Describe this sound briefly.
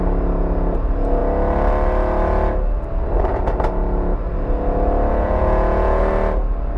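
Exhaust of a 2014 Mercedes C63 AMG's 6.2-litre V8, with the secondary cats and resonators deleted (straight-piped), recorded from inside the trunk while cruising at highway speed. It is a loud, continuous drone whose pitch rises slowly several times as the car pulls, with harsher stretches in between.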